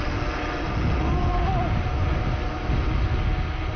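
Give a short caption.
Wind rushing over an action camera's microphone while riding a mountain bike along a paved path, with the tyres rumbling and a steady hum underneath.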